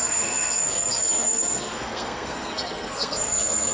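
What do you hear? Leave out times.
Small birds chirping: short, high calls scattered throughout.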